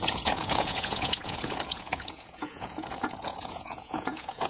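The last water in a toilet tank draining out through the fill valve opening as its lock nut is undone underneath, splashing and trickling steadily.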